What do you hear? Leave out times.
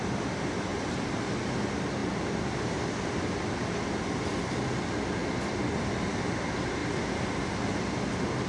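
Steady low drone of a large cruise ship's machinery running as it berths, a constant hum under an even wash of noise.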